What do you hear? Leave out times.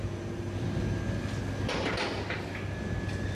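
Diesel engine of a loading machine running steadily.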